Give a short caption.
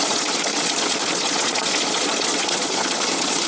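Light rain pattering steadily on leaves and wet pavement: a fine, even hiss dotted with tiny drop ticks.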